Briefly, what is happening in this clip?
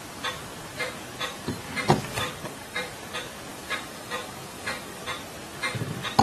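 Steady, faint ticking of a running Unitas 6497 hand-wound pocket-watch movement. A few louder clicks and knocks of metal case parts and tools are mixed in.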